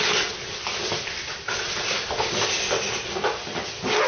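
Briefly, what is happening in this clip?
Hands rummaging in a backpack and handling packed gear.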